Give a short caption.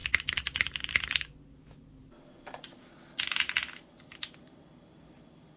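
Typing on a Windx65 mechanical keyboard with lubed and filmed Gateron CJ linear switches, a POM plate and full case and PCB foam.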